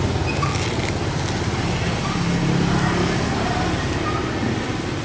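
Steady street traffic noise, with motorbike and car engines running on the road.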